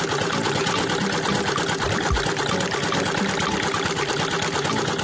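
Small engine running steadily with a fast, even ticking, and a single low thump about two seconds in.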